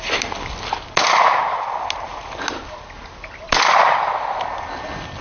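Two shotgun shots about two and a half seconds apart, each a sharp crack followed by a ringing tail that fades over about a second.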